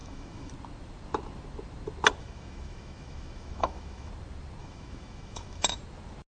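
A few sharp, irregularly spaced clicks and light metallic clinks, the loudest about two seconds in, as hands work at the scooter's gear-oil drain plug over an oil drain pan.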